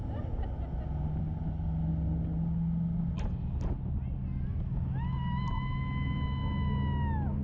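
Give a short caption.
Parasail boat's engine running under load, its hum stepping up in pitch several times as the boat speeds up and the riders lift off the deck.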